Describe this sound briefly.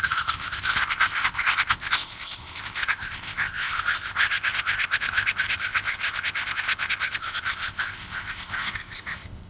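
A hand brush scrubbing rapidly back and forth over the plastic top of a lead-acid truck battery, a continuous scratchy rubbing. It is cleaning dirt and corrosion off the case.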